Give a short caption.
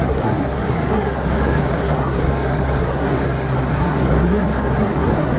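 Scania N230UD double-decker bus's five-cylinder diesel engine working hard at road speed, heard from inside the passenger saloon as a loud, steady drone whose pitch shifts a couple of times.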